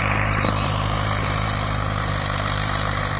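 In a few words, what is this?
tractor engine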